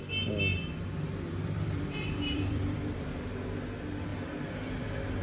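Steady low mechanical hum, with short high-pitched beeping tones near the start and again about two seconds in.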